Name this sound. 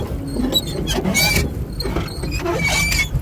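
pedal boat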